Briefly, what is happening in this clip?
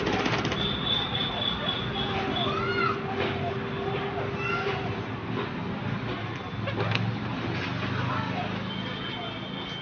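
Pigeons calling in short rising-and-falling notes over a steady background hum.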